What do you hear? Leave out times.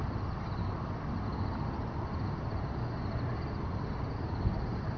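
Steady outdoor ambient noise picked up by the camera microphone, mostly a low rumble with no distinct events.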